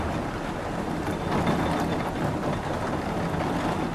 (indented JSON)
{
  "title": "Anholt Skole, Danmark - Rain shower",
  "date": "2012-08-22 17:00:00",
  "description": "The recording was made inside, under a window, and documents the varied intensity of a heavy rain shower. It was made using a Zoom Q2HD on a tripod.",
  "latitude": "56.70",
  "longitude": "11.55",
  "altitude": "10",
  "timezone": "GMT+1"
}